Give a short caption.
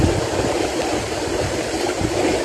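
Steady wash of sea waves on a beach, with wind rumbling unevenly in the microphone.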